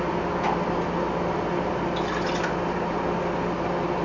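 Water sloshing in a glass marinara jar and pouring into the sauce pot, rinsing out the leftover sauce. It is a steady liquid sound, with a few faint clinks a little after the middle.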